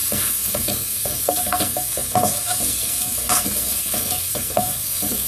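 Chopped garlic sizzling as it is lightly sautéed in a little oil in a non-stick pan. A ladle stirs it, scraping and knocking against the pan at irregular intervals, with the sharpest knocks about two and a half and three and a half seconds in.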